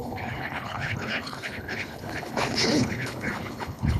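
A single short duck call about three quarters of the way through, over a faint background.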